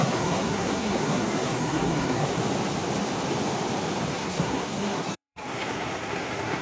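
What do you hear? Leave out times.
Vodhra maize dehusking and shelling machine running at full work: a steady, dense mechanical rush, with shelled kernels pouring out of its chute in a continuous stream.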